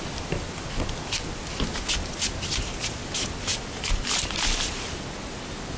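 A quick run of sharp clicks and scuffs on a hardwood floor, about four a second, from about one and a half seconds in until just past five: the running footfalls of a chase, a cat scampering away with a person following. A few duller thuds come in the middle.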